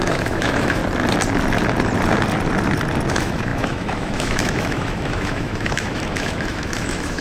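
Steady outdoor city-park ambience heard while walking, with footsteps and scattered small clicks over a constant background hum.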